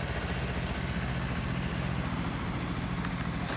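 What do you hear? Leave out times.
Sport-bike engines idling steadily, led by a 2006 Kawasaki Ninja 250R parallel twin through an r's gear Wyvern aftermarket muffler, with a 2003 Honda CBR600RR idling alongside. There is no revving.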